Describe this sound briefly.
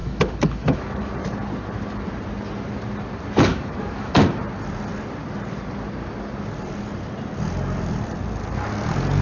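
Taxi doors: a few light latch clicks.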